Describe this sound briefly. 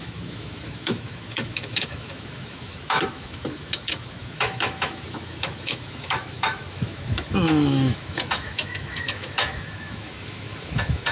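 Irregular metal clicks and taps of hand tools working on the travel pedal linkage of a Komatsu PC60 mini excavator.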